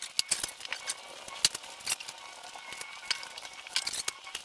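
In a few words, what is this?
spray can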